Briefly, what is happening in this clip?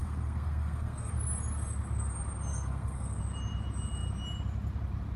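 A TTC Orion VII city bus's diesel engine running with a low, steady rumble as the bus pulls slowly around a corner.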